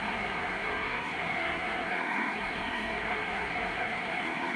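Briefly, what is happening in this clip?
Air compressor running steadily, feeding air through a chuck on the tire's valve stem to inflate it and seat the beads.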